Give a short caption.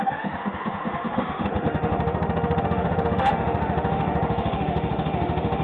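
Toro 16-44 HXL ride-on mower's Briggs & Stratton engine cold-started without choke.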